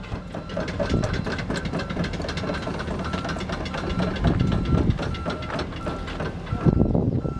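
Diesel engine of a compact tracked excavator running, with clanking and rattling from the machine. A warning beeper sounds over it at an even pace, nearly two short beeps a second, stopping near the end.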